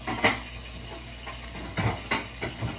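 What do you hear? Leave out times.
Short knocks and clatters of kitchen items being moved about in a cabinet during a search for a can, over a steady faint hiss.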